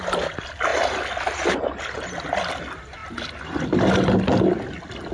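River water sloshing and splashing around legs wading through the shallows, in uneven surges, loudest a little after three and a half seconds in.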